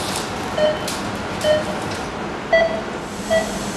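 Patient monitor beeping faintly: five short, identical beeps, a little under one per second, like a pulse tone, with faint rustling from staff handling things at the table.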